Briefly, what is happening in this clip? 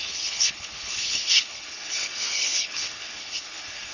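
Wood lathe running with a steady hum while sandpaper is held to the spinning blank.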